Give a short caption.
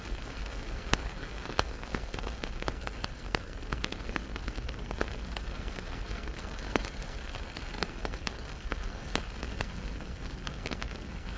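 Heavy rain falling on an umbrella overhead: a steady hiss with many sharp drop hits scattered throughout, over a steady low rumble.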